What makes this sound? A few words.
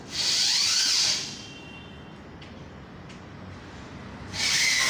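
power drill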